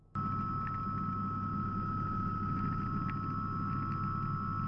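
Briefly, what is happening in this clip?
Robinson R66 helicopter heard from inside the cabin: the Rolls-Royce RR300 turbine's steady high whine over the low drone of the rotor, as the helicopter lifts off and climbs.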